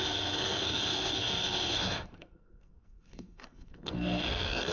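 Corded DeWalt electric drill running steadily while drilling a hole in a small part, cut off abruptly about two seconds in. After a short pause with a few light clicks, it runs again briefly near the end, its pitch falling as it winds down.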